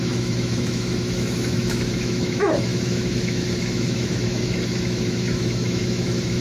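Steady hum of aquarium equipment, several fixed low tones over a faint water hiss. About two seconds in, a brief squeak falls sharply in pitch.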